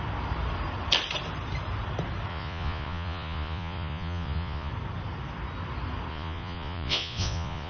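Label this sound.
baseball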